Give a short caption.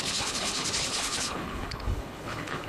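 Stiff flat paintbrush scrubbing dry pigment onto a painted surface in quick, rapid strokes, in two spells with a quieter pause between them.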